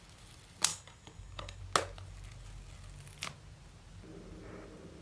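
Hands handling a new iPhone 13 and its box contents: a few sharp clicks and taps, the two loudest about a second apart, with softer ones after.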